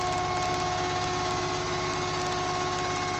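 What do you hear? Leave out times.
25 HP diesel engine running at full speed, belt-driving an atta chakki flour mill as it grinds wheat into flour: a loud, steady mechanical drone with constant tones.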